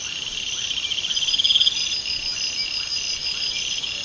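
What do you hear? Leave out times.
Night insect chorus: crickets trilling.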